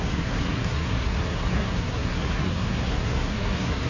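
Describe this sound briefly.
Whitewater river rapids rushing over rocks: a steady, even rush of water with no breaks.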